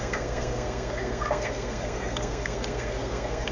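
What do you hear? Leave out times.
Small saltwater aquarium running: a steady low equipment hum with faint water dripping and trickling.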